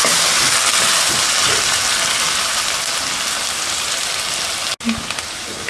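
Chopped onion, ginger and garlic sizzling in mustard oil in a kadhai over a low flame, stirred with a wooden spatula that scrapes the pan now and then. The sizzle fades slowly and drops lower after a sudden brief break about five seconds in.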